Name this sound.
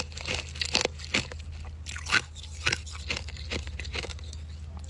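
ice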